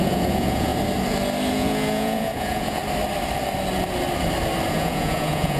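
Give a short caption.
Racing pickup truck's engine heard from inside the cab at racing speed, its pitch climbing under acceleration and dropping back again and again through gear changes and corners, over steady road and wind noise.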